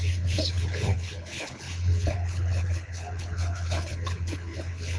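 A brush duster sweeping and rubbing over an amplifier's metal case in repeated short strokes, over a steady low hum.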